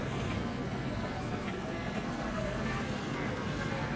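Outdoor street ambience: a steady rumble of traffic with faint, indistinct voices in the background.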